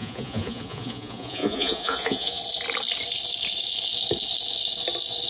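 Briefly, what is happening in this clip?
Water poured from a plastic bottle into a small tabletop fountain's basin, splashing and trickling.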